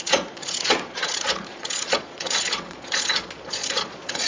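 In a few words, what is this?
ratchet wrench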